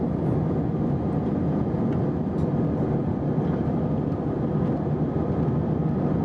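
Steady jet airliner cabin noise in flight: engine and airflow noise heard from inside the passenger cabin, even and unbroken, with a faint steady whine above it.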